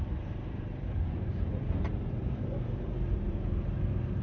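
Boat engine running with a steady low hum, and a single sharp click about two seconds in.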